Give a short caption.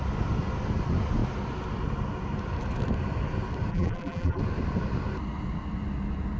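Steady low rumble and hum of the overnight car ferry Orange Ehime's engines and deck machinery, heard on the open deck, with a low gusty rumble of wind on the microphone.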